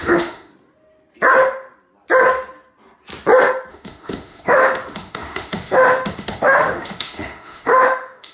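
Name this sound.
dog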